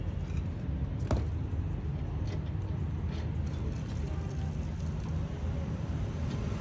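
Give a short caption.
A steady low engine rumble.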